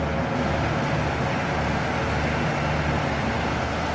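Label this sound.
boat engine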